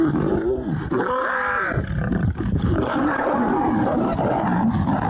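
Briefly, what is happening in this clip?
Lions growling and roaring as they fight: a loud, continuous, rough din with rising and falling roars.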